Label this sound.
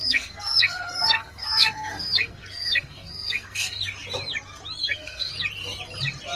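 songbird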